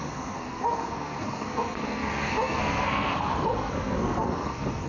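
Stuttgart Stadtbahn light-rail train running on the track as it pulls away: a steady rumble and hiss that swells around the middle. A short rising chirp repeats about every 0.8 seconds throughout.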